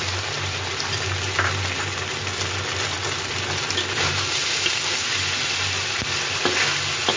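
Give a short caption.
Bell peppers and fish pieces sizzling in a hot wok while a spatula stirs them, with a few short clacks of the spatula against the pan. A steady low hum runs underneath.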